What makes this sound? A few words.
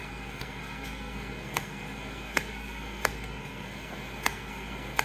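hose fitting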